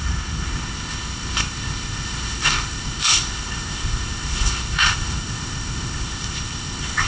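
Hand pruning shears snipping through hibiscus roots: a few sharp snips, the two loudest about three and four and a half seconds in.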